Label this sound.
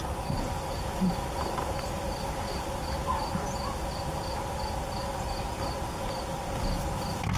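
insect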